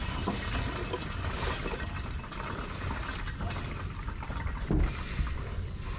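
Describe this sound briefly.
Used engine oil pouring in a steady stream from a Jeep Wrangler's oil pan drain into a plastic drain container.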